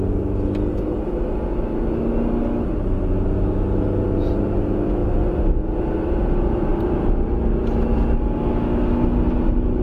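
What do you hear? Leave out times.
Car accelerating up to highway speed.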